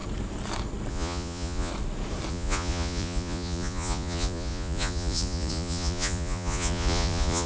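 Close-up chewing of crispy fried spring roll, with irregular sharp crunches.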